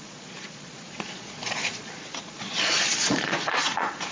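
Paper pages of a picture book rustling as they are handled and turned. Soft crackling rustles come in the second half, after a nearly silent start.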